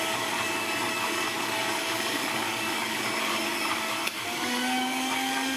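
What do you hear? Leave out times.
Khaluck electric blender running steadily, its motor whining as it blends rambutan juice.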